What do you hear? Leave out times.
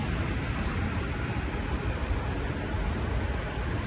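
A large waterfall swollen by heavy rain, a steady loud rush of water: the flow has doubled since the rain began.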